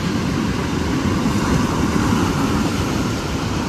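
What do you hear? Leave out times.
Ocean surf breaking and washing up on a sandy beach: a steady rush.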